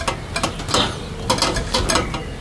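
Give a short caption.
Hands tying butcher's twine around a raw, marinated joint of veal on a wire rack over a metal pan: a run of irregular small clicks and rustles.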